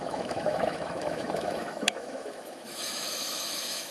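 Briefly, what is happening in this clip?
A scuba diver breathing underwater through an open-circuit regulator.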